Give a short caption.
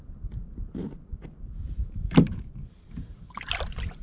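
Knocks and clicks of gear being handled on a plastic fishing kayak, over a steady low rumble of wind on the microphone.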